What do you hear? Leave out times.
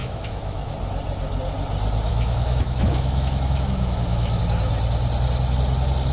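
Large crawler bulldozer's diesel engine running heavily.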